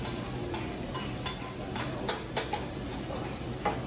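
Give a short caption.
Steak, chicken, mushrooms and onions sizzling on a teppanyaki steel griddle, a steady frying hiss. A metal spatula scrapes and taps on the plate as the food is turned and chopped.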